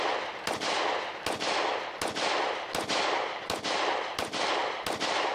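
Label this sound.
pistol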